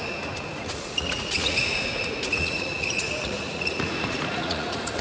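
Fencers' footwork on the piste: shoes squeaking and tapping as they advance and retreat, with sharp clicks scattered through it.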